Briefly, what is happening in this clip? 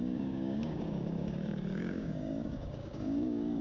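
KTM 300 XC two-stroke dirt bike engine running under the helmet-mounted camera, its pitch rising and falling again and again as the throttle is worked along the trail.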